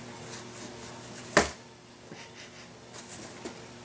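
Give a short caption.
A cat playing under a cardboard box, batting at a dragged string toy.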